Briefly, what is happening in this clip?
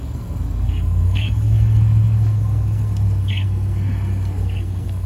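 Small birds chirping in short, scattered calls, over a low steady rumble.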